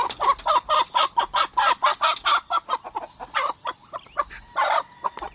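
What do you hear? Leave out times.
Chicken clucking in alarm as it is caught and held by hand.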